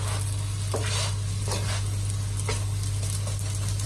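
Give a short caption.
Layered flatbread dough, made with melted butter and oil, sizzling in a hot nonstick frying pan. The hiss starts just as the dough goes in and carries on steadily with a few small crackles, over a steady low hum.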